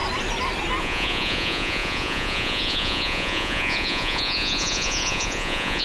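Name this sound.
scissors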